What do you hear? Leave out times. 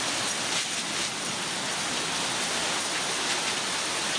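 Steady rain, an even hiss that holds at one level throughout.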